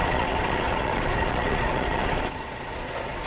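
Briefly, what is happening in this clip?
Steady motor hum.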